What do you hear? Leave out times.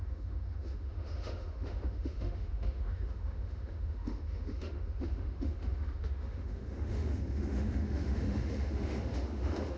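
Cars of a mixed freight train rolling past: a steady low rumble with the clickety-clack of steel wheels over the rail joints.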